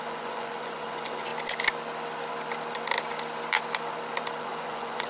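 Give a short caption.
Small sharp clicks and taps of a precision screwdriver and tiny metal parts against an opened iPhone 7's frame and shield plates. There are a handful of separate clicks.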